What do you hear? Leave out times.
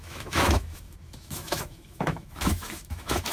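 Handling noises in a car interior: an irregular series of knocks, taps and scrapes.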